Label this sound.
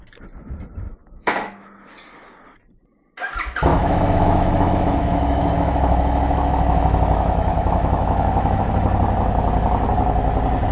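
motorcycle engine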